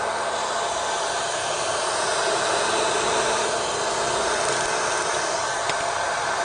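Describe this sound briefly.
Hot oil sizzling steadily as kembang goyang batter fries on its flower-shaped mold.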